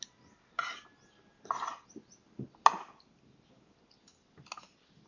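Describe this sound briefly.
Eating plain rice with a metal spoon: irregular clinks and scrapes of the spoon against the plate, with chewing between.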